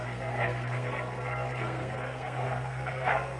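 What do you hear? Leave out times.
Distant formation of Spitfires and other piston-engined fighters flying past, heard as a steady low engine drone.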